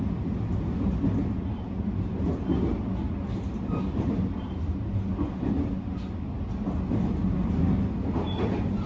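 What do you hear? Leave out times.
Running sound inside a JR East GV-E400 series diesel-electric railcar in motion: a steady low drone over the rumble of wheels on the rails, with scattered rail-joint clicks.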